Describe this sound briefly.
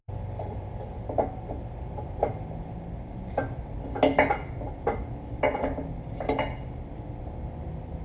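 A series of short, light metallic clinks and clanks, like hard metal objects knocking together.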